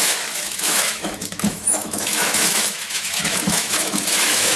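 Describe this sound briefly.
Clear plastic shrink-wrap crinkling and tearing as it is cut and pulled off a cardboard box, mixed with the rustle and scrape of the cardboard being handled. It is loud and continuous.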